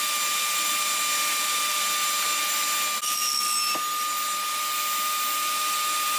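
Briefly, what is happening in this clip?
Benchtop table saw running and cutting pine boards, a steady high motor whine with the load shifting as wood passes the blade.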